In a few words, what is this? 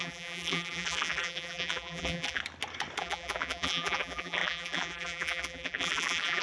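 kittens lapping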